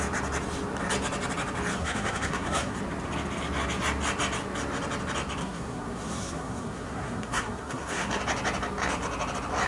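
Fountain pen nib scratching across sketchbook paper in many quick, short, irregular strokes.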